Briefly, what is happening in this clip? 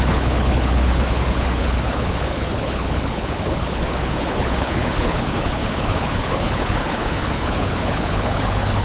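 Steady rush of ocean surf breaking on the beach below, mixed with wind on the microphone.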